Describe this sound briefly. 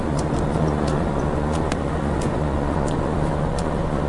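Motorcycle engine running steadily at an even cruising speed, a constant hum with a rushing noise over it.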